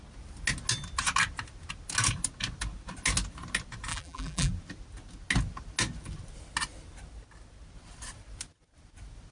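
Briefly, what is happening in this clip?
Irregular clicks, taps and light metallic rattles as a saw blade and a homemade saw table are handled.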